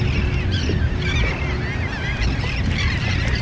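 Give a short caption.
A flock of birds calling, many short overlapping calls throughout, over a steady low rumble.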